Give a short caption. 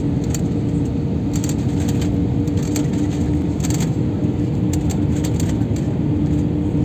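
Airliner cabin noise heard from a window seat: a steady roar of the jet engines and rushing air with a constant droning hum through it. A few light rattles come and go.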